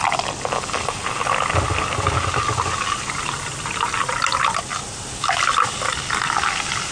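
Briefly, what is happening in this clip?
Carbonated cola poured from a plastic bottle into a glass, splashing and fizzing as it fills.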